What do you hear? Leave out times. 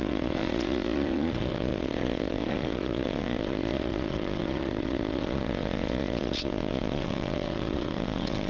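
Dirt bike engine revving up and down continuously as it is ridden along a rough trail, loud throughout, with a few sharp clicks along the way.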